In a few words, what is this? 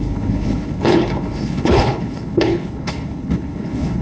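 meat grinder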